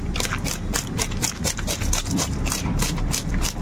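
Knife scraping scales off a large snakehead fish in quick repeated strokes, about four or five a second, the blade rasping against the scales.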